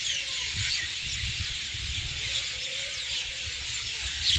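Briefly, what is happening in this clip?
A large flock of birds chirping in a dense, continuous high chorus of overlapping short calls.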